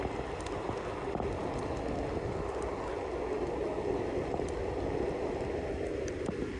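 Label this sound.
rolling wheels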